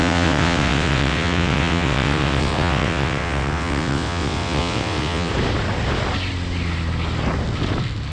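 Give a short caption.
SMC Barossa 250 quad's twin-cylinder 250 cc engine running under way.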